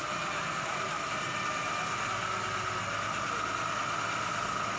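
Truck engine running steadily at low revs, with a steady high tone above it.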